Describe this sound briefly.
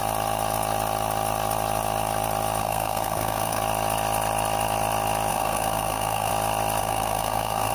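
Air pump running with a steady, even hum, supplying air pressure in place of boiler steam to drive a cutaway model steam locomotive's piston and valve gear.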